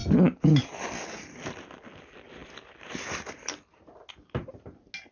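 Clip-on lavalier microphone being handled on a T-shirt: a few loud knocks in the first second, then a rustle of fabric rubbing against the mic, then scattered small clicks.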